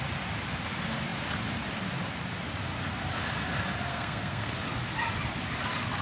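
Steady wind rumble on the microphone.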